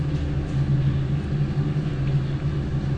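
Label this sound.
machine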